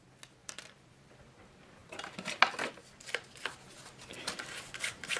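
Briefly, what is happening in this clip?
Wooden coffee stirring sticks being trimmed by hand into small capping-stone pieces.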